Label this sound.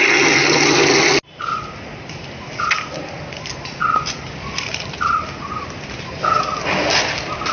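water tap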